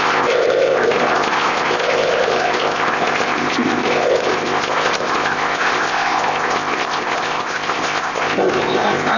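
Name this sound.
audience applause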